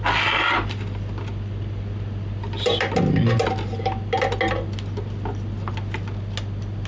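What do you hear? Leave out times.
Small metal parts such as screws and washers clicking and clinking as they are handled and fitted to a bench grinder.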